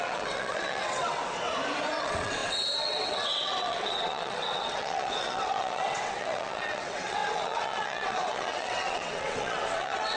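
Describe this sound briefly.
Echoing hall ambience of a wrestling tournament with many mats: overlapping voices of coaches and spectators, thuds on the mats, and several short high-pitched tones.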